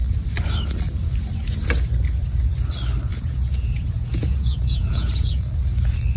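Outdoor lakeside ambience: short bird chirps and a faint steady high insect-like tone over a low rumble, with a few faint sharp clicks.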